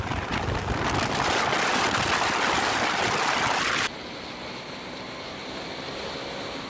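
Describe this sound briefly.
Heavy wind rush on the microphone of a Yamaha R15M held flat out at high speed in top gear, with the steady drone of its 155 cc single-cylinder engine beneath.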